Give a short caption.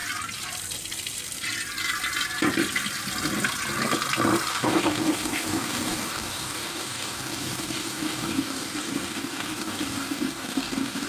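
Tap water running in a steady stream into an aluminium pot.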